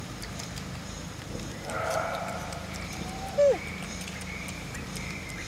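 A macaque gives a short, sharp squeak that falls in pitch, a little past halfway, the loudest sound here; a rougher, brief call comes about one and a half seconds in, over a faint steady background hum.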